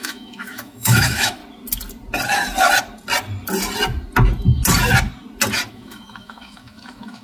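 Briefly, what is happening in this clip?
Wooden spoon scraping and stirring through thick sausage gravy in a frying pan, in irregular strokes with a few sharper knocks against the pan.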